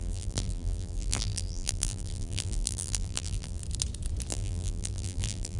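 Wood bonfire crackling, with irregular sharp pops and snaps over a low steady rumble. A brief faint high whistle rises about a second in.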